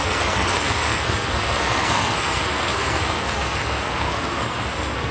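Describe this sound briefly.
Steady outdoor background noise: an even rushing hiss with a low rumble underneath, unchanging throughout.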